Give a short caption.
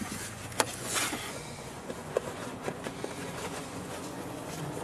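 Hands working a thin USB cable in behind a plastic trim panel: scattered sharp clicks and taps of plastic, with rustling in between.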